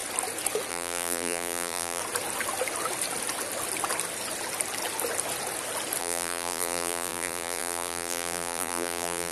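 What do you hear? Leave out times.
River water flowing steadily, a continuous rushing with many small splashes and trickles.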